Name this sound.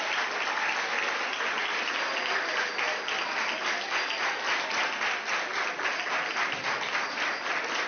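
applause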